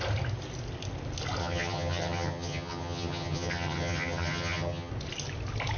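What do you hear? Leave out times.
Kitchen tap running into a stainless steel sink as dishes are rinsed and scrubbed by hand, water splashing over a glass and into a soapy pan, with occasional light knocks.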